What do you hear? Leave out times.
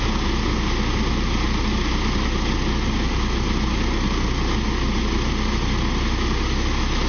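Fairchild J44 small turbojet running steadily on a ground stand: a loud, even rush of jet noise with a constant whine.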